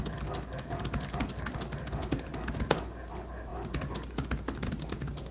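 Fast typing on a MacBook Air laptop keyboard: a quick, uneven run of light key clicks, with one louder key strike about two and a half seconds in.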